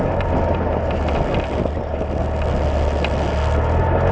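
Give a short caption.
Side-by-side UTV engine running steadily as it drives along a dirt trail.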